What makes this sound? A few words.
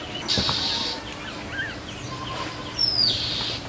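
bird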